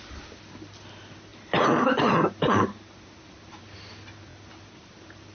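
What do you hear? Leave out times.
A person coughing.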